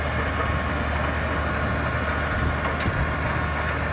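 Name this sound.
tractor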